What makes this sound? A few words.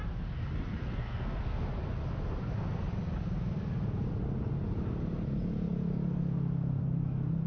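scooter engine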